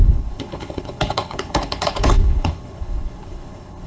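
Computer keyboard typing: a short run of quick keystrokes that stops about three seconds in.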